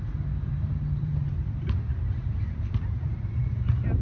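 Steady low outdoor rumble, with a few faint clicks about two and three seconds in.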